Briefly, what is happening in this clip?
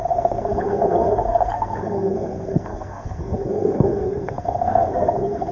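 Muffled underwater sound picked up by a submerged camera on a swimmer: a steady water hum with pulsing swells.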